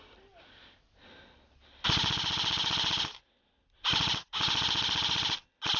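Airsoft rifle firing four full-auto bursts, a rapid even rattle of about twenty shots a second. The first burst lasts about a second and a quarter, followed by a short burst, a second-long one, and a short one, each stopping abruptly.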